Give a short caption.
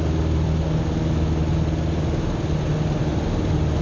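Citabria's four-cylinder Lycoming engine and propeller running steadily in flight, a loud, even drone with small shifts in pitch.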